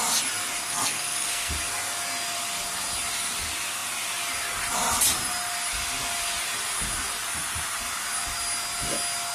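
Upright vacuum cleaner running steadily with a steady whine, its hose nozzle being drawn over a dog's coat. A few brief sharp sounds break through, the loudest about five and a half seconds in.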